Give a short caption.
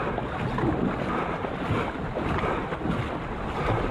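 Paddle strokes of a marathon racing canoe, splashing the water in a steady, regular rhythm, with wind buffeting the microphone.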